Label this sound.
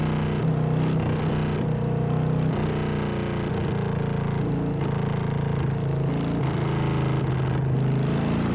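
motorcycle engine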